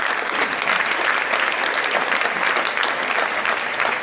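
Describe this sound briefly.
Audience applauding.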